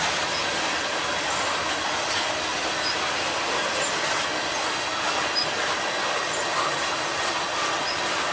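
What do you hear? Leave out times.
Freight train tank cars rolling past close by: a steady, loud rush of steel wheels on the rails.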